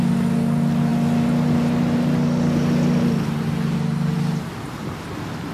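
A riverboat's deep whistle sounding several notes together as one chord, held for about five seconds, with its top note dropping out a little before the rest. Beneath it is a steady rush of churning water and wind.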